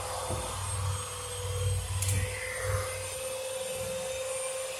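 Orange 10-gauge Romex cable being pulled and handled inside a metal breaker panel, with one sharp click about two seconds in, over a steady hum and hiss.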